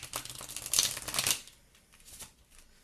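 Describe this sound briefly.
A deck of oracle cards being shuffled by hand.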